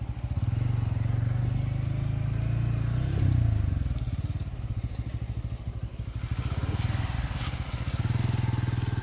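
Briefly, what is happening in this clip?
Motorcycle engine running at low speed, its note swelling and easing, as the bike rolls over rough stony ground at a railway level crossing.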